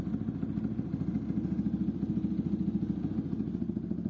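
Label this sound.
motorcycle engine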